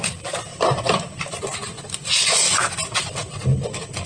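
Paper and cardboard rustling and scraping as hands handle a tissue box and its cardboard flap while tying a string through it, with small scattered clicks and one louder rustle a little past the middle.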